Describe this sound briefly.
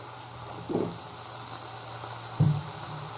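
Chopped vegetables sizzling steadily in hot oil in a non-stick pan, with soy sauce just poured over them.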